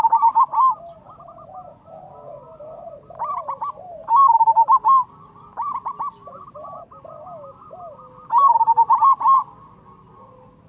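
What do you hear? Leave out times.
Zebra dove (perkutut) singing.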